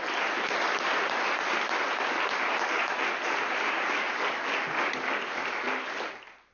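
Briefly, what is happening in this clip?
Small audience applauding.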